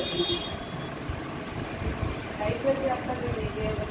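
Steady low background rumble of the kind traffic makes, with faint, indistinct voices wavering through it.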